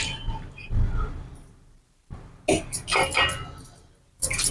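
Tamarind juice splashing and dripping through a steel mesh strainer into a steel bowl, with light clinks of the stainless-steel vessels in short clusters.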